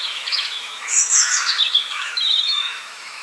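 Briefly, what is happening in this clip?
Birds chirping and calling over faint outdoor background noise.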